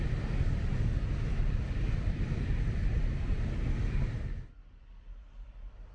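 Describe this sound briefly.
Tokaido Shinkansen bullet train passing through a station at full speed, a loud steady rush of air and wheel-on-rail noise.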